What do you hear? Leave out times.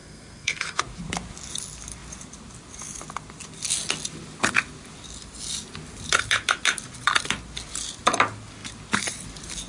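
Small plastic slime containers being handled and opened by hand.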